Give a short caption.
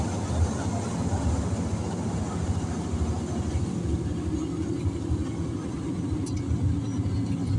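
Small propeller plane's engine and propeller noise heard from inside the cabin, a steady low rumble that gradually eases as the plane rolls along the runway.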